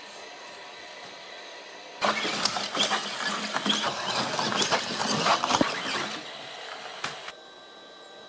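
Sony Aibo robot dog's leg servos and gears clicking and ratcheting in a dense, rapid run as it walks. The run starts about two seconds in, after a steady faint hiss, and stops near the end.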